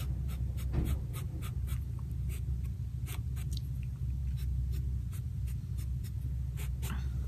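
Foam paint brush dabbing and stroking paint onto a painted wooden board: a run of light, irregular taps and scrapes, over a steady low hum.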